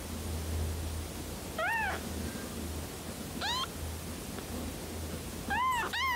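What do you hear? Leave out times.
Three-week-old Birman kittens mewing.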